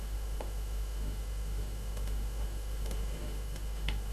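A few faint, irregularly spaced computer mouse clicks over a steady low hum.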